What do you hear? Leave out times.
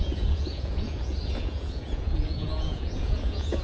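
Small birds chirping over and over in quick short notes, above a steady low rumble.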